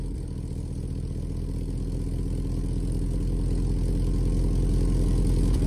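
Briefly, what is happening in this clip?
Rolls-Royce B81 6.5-litre straight-eight petrol engine of an FV432 Mk1, heard at the exhaust outlet, running on all eight cylinders after a tune-up and tappet reset.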